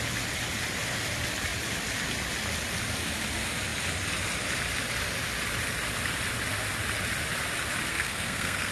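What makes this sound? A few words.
train whistle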